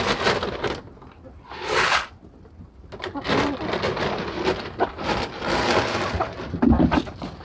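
Rustling and crunching footsteps among hens in a straw-floored chicken run, in irregular bursts, with a single knock about six and a half seconds in. Chickens cluck now and then.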